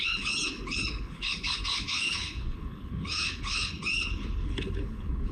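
A bird calling in short bursts of harsh, repeated, arching notes, four or five notes to a burst, three bursts in a row, stopping about four and a half seconds in.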